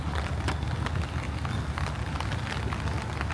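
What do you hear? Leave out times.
Rain falling, with many scattered drops ticking close by, over a steady low rumble.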